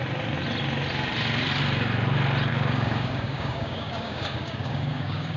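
A motor engine passing out of sight, its low steady hum growing louder to a peak about halfway through and then fading.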